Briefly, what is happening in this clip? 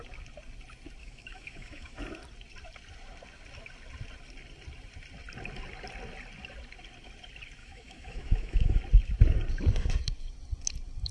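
Muffled underwater water sound heard through a camera's waterproof housing: a faint hiss with occasional soft knocks.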